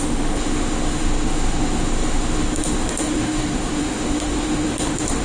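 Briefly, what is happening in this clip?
Computer keyboard keystrokes, irregular and in small scattered bursts, over a steady low hum.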